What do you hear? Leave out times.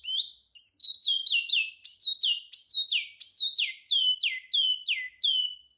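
Caged wambi mini bird singing loud and clear, in quick runs of falling whistled notes.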